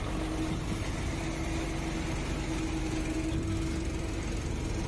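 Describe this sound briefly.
Heavy diesel engines of a truck-mounted concrete boom pump and Mercedes-Benz concrete mixer trucks running steadily close by while concrete is pumped, with a constant low rumble and a steady droning hum.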